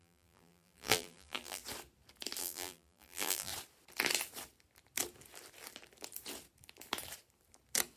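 A thick slime mixed with clay being kneaded and pressed by hand: irregular wet squishes and sharp crackling pops, starting about half a second in.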